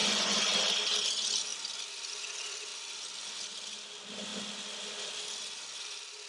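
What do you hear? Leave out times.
Power drill spinning a hone inside a boat's stern tube, honing the tube out to take a new cutlass bearing.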